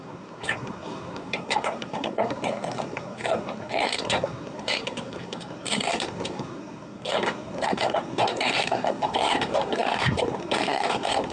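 Hands working a leather upholstery cover's edge onto a hard plastic console frame: irregular scraping and rustling of the material against the plastic, with short clicks and taps.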